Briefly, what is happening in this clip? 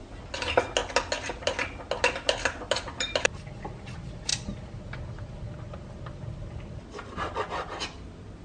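Kitchen prep sounds: a block of Parmesan rasped in quick strokes on a stainless steel grater.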